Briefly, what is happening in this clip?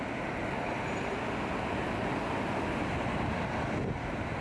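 Steady road traffic noise from cars passing, with wind rumbling on the microphone.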